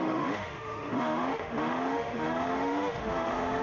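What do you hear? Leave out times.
Dirt bike engine revving hard under a rider and shifting up through the gears, its pitch climbing and dropping over and over.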